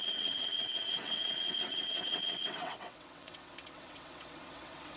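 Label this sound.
lathe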